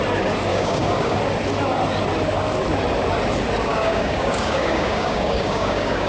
Billingsgate fish market Canary Wharf, London Borough of Tower Hamlets, London, UK - Billingsgate fish market recording
Walking around the market with a Zoom stereo mic, includes sounds of traders, porters, customers and crabs on polystyrene boxes.